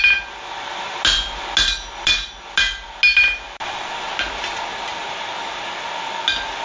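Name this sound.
hammer on anvil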